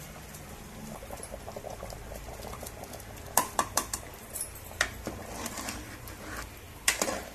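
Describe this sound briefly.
Chicken gravy bubbling at the boil in an aluminium pot.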